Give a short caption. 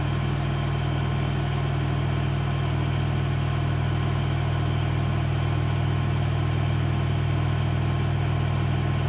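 Zanussi ZWF844B3PW washing machine on its short final spin.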